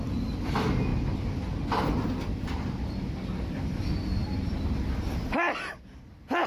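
Steady low engine rumble of shipyard machinery, with a few short knocks, cutting off suddenly about five seconds in.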